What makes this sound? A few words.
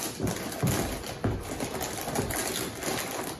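snack packet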